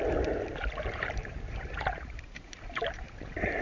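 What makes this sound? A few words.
breathing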